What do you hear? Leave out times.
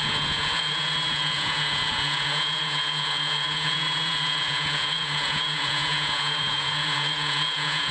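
Electric hexacopter's brushless motors and propellers running steadily in a hover, heard from on board: a steady whine that wavers slightly in pitch, with a low hum.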